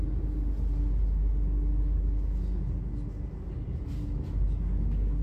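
Delhi Metro train heard from inside the carriage as it arrives at a station platform: a steady low rumble with a constant motor hum, briefly quieter about three seconds in, and a few faint clicks near the end.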